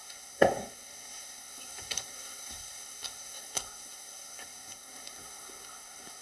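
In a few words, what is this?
whisk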